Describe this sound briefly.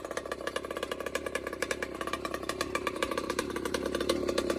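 Water-cooled Minarelli AM6 two-stroke motorized-bike engine with iron-sleeved cylinder and case reed intake, running untuned at a fast idle, its speed rising and falling.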